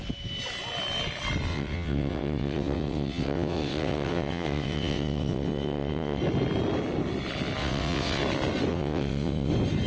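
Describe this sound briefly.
Radio-controlled model helicopter in flight: its motor and rotor whine shifts up and down in pitch as it manoeuvres.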